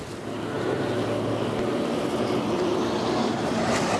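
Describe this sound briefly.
Outboard engines of a fast centre-console boat running through rough inlet water: a steady engine drone under hull slap and spray, with wind on the microphone.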